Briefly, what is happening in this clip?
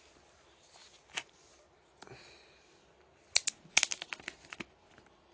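Fingers picking at and handling a Sony Xperia XZ smartphone and the protective plastic film on its back: a few isolated clicks.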